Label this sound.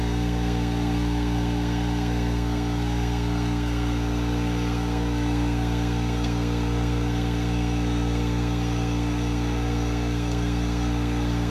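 air compressor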